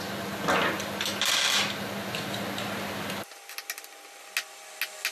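Small metal tools being handled: a short clatter about one and a half seconds in, then a few faint, sharp clicks of a Torx screwdriver against the screws in the iMac's aluminium bezel.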